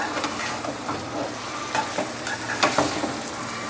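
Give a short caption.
Slotted metal spatula stirring bitter gourd and potatoes frying in a metal pot, over a steady sizzle.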